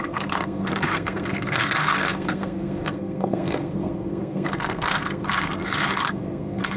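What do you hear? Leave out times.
Small plastic LEGO bricks clattering and clicking in irregular handfuls as they are sifted and handled, with a few single sharp clicks, over a steady low hum.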